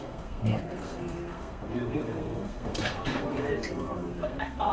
St. Gallen (CH), radisson hotel, breakfast buffet
recorded june 16, 2008. - project: "hasenbrot - a private sound diary"